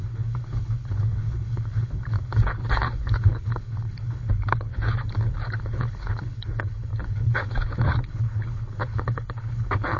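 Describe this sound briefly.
Wind buffeting the camera's microphone in a steady low rumble while windfoiling, with water rushing and splashing under the board.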